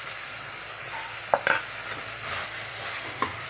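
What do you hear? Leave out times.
Onion, tomato and spice-powder masala sizzling steadily in a stainless steel kadai while being fried in oil.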